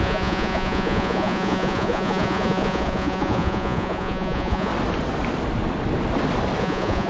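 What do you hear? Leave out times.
Ocean surf breaking and washing through the shallows, with wind buffeting the microphone.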